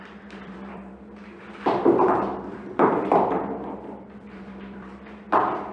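Sudden heavy thuds with a ringing decay: a cluster of four from about one and a half to three seconds in, and one more near the end, over a steady low hum.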